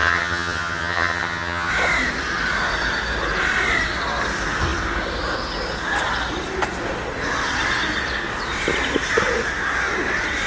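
Outdoor ambience full of birds chirping and calling, with a low steady background rumble and a couple of brief clicks.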